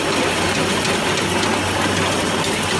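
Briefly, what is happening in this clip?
7¼-inch gauge miniature railway locomotive running along the track, a steady running noise with scattered clicks of the wheels over rail joints.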